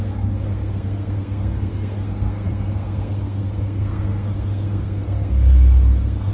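A steady low hum with no speech, and a brief low rumble about five and a half seconds in.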